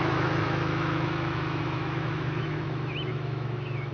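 Porsche 911's air-cooled flat-six engine fading as the car drives away down the road, a steady low drone growing gradually quieter.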